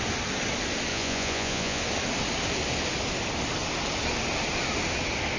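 Steady, even rushing of the Chaparai waterfall's water.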